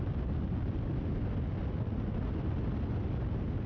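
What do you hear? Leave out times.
Rans Coyote ultralight's engine and propeller running steadily in cruise, a constant loud drone mixed with rushing airflow past the under-wing microphone.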